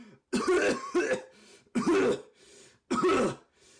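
A man's voice, voicing a toy rat character, making five short, gruff, throat-clearing-like noises without words.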